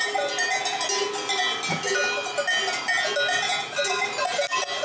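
Many cowbells on a grazing herd of cattle clanking and ringing together, an irregular jangle of overlapping tones.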